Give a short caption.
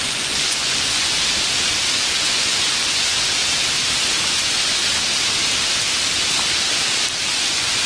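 Steady, even hiss of noise with no breaks or changes.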